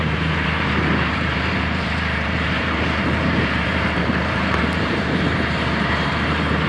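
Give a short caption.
Case IH Steiger 535 articulated tractor's big six-cylinder diesel running steadily under load while pulling a coulter chisel through the soil, a constant low engine drone.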